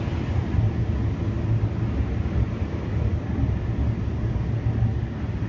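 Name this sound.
train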